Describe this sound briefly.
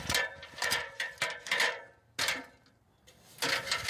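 Someone climbing a metal ladder: irregular clanks, knocks and rattles from the ladder and feet on the rungs.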